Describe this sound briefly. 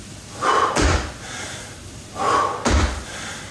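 Repeated squat jumps landing on a wooden floor in trainers.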